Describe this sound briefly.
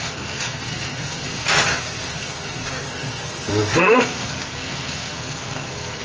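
Farro and vegetables sizzling in a hot frying pan as they are sautéed and stirred with a wooden spatula, with a few sharp taps of the spatula against the pan.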